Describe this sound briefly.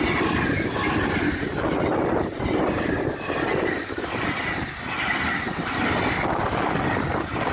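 Freight train of empty stake wagons rolling past, a steady rumble with repeated wheel knocks over the rail joints.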